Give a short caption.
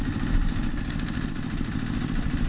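Single-cylinder diesel engine of a Kubota two-wheel walking tractor running as it pulls a trailer, a fast, steady chugging.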